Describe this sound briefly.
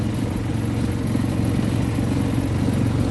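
Golf cart driving along, heard from on board: a steady drone of motor and tyres with a low hum underneath.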